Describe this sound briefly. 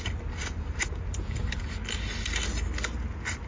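Cooked crab being pulled apart and eaten by hand: short cracks, clicks and scrapes of shell and claw, over a steady low hum.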